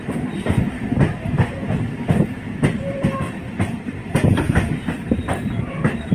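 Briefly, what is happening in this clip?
Train wheels running on the rails, heard from inside the carriage at speed: a steady loud rumble packed with rapid, irregular clattering over the track, with a few brief high squeaks.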